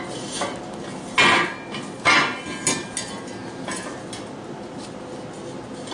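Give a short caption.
Pieces of square steel tubing clanking against each other and the concrete floor as they are handled and fitted together. There are a few sharp metal clanks.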